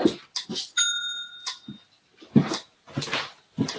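Footsteps and light knocks of someone moving about and handling objects, with a single clear ringing ding about a second in that dies away within a second.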